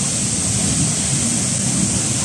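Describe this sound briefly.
Waterfall plunging onto rocks: a loud, steady rush of falling water.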